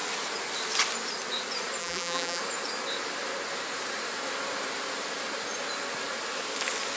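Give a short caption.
Honeybees buzzing around the hive entrances: a steady hum of many bees, with now and then a single bee's buzz passing close. A few sharp clicks come through.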